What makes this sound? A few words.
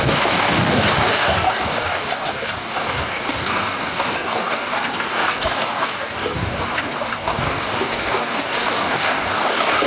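sea waves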